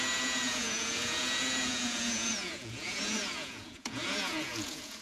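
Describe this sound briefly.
Sun Joe TJ604E 13.5-amp electric tiller: its motor and tines start with a steady high whine, and the pitch dips and recovers as the tines dig into the soil.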